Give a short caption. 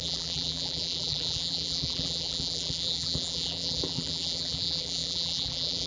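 A dense chorus of many small birds calling at once: a thick, high, continuous chatter with a low rumble underneath.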